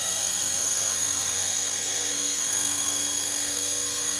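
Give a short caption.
Blade Nano S2 micro RC helicopter in flight, hovering: a steady high-pitched electric whine from its small motors and spinning rotor blades.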